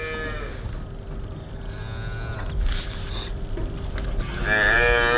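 Young Holstein dairy calves mooing: a short call at the start, a fainter one about one and a half seconds in, and a long, loud call near the end.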